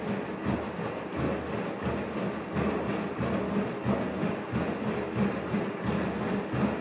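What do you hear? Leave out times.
ANYmal quadruped robot trotting: a steady mechanical whir from its joint actuators, with regular knocks of its feet striking the floor.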